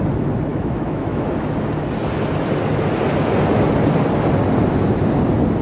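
Atlantic ocean surf: a continuous wash of breaking waves that swells about two seconds in and eases near the end.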